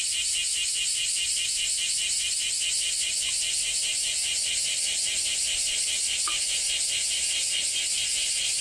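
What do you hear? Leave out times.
Cicadas calling.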